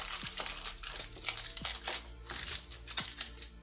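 Aluminium foil crinkling and crackling as it is pressed and folded down by hand over a dish, busiest in the first couple of seconds and thinning toward the end.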